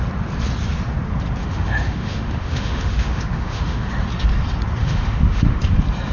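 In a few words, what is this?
bucksaw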